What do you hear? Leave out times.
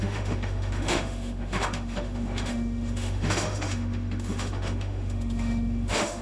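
Excavator engine running with a steady low drone, under about a dozen irregular, sharp metallic clanks and clinks.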